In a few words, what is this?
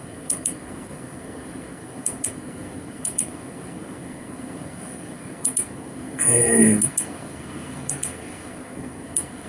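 computer click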